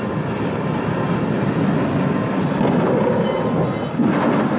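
Diesel locomotive running through a level crossing with a high steady squeal of its wheels. About three seconds in comes a loud crash as it strikes a coach bus, and a second, smaller impact about a second later.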